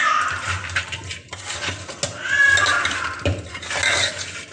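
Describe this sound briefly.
Hands mixing raw fish pieces with spice powder in a steel bowl: wet rubbing and irregular knocks against the bowl.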